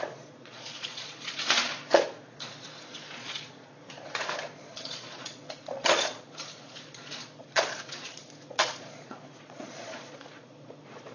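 Metal costume jewelry clinking and clattering as it is rummaged through and handled: an irregular string of light clinks and sharper clacks.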